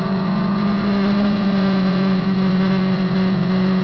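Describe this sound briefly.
Motorcycle engine running at road speed, its note rising and falling with the throttle, with wind and road noise.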